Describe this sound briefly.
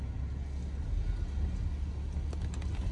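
Car driving, heard from inside the cabin.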